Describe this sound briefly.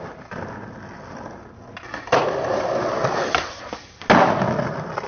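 Skateboard wheels rolling over stone paving slabs.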